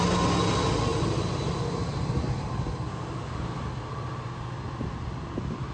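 NJ Transit PL42AC diesel locomotive running steadily as it pulls away, its engine drone and rolling noise fading as the train recedes. A thin steady tone sits above the low drone.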